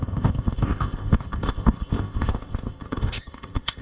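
A ridden pony's hooves striking the ground in a quick, uneven run of beats. Two sharper knocks come about half a second apart near the end.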